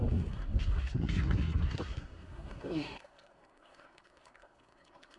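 Wind rumbling on the microphone with handling noise and water sounds. It cuts off suddenly about two and a half seconds in, leaving only a faint hiss.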